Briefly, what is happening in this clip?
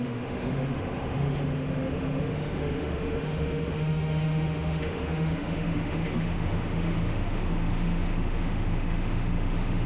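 Trolleybus heard from inside the passenger cabin: a steady low hum and rumble with a faint electric whine that slowly rises and falls in pitch.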